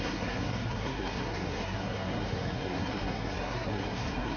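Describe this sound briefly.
Freight train passing: railcars rolling along the rails with steady droning tones.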